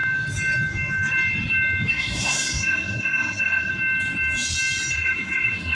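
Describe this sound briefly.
Double-stack container freight train rolling past: a steady rumble and clatter of wheels on the rails, with several steady high tones held over it and a couple of brief hisses.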